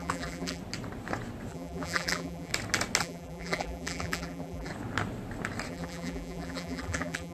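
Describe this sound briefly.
A cat pawing a plastic ball around the covered track of a ball-track cat toy.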